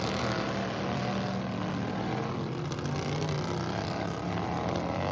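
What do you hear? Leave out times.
Several racing lawn tractor engines running together, their pitch rising and falling as they rev and ease off through the turns of the dirt track.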